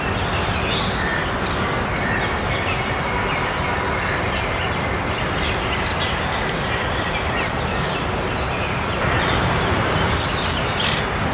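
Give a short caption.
Steady outdoor field ambience, an even background hiss with scattered faint high bird chirps and small clicks.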